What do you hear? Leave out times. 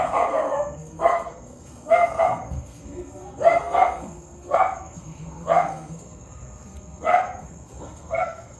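A dog barking repeatedly, about a dozen short barks at uneven intervals.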